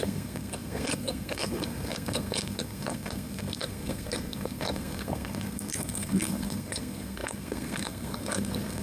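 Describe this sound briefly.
Close-miked eating: biting and chewing a hot dog sandwich in a soft bun, with many small mouth clicks and smacks throughout.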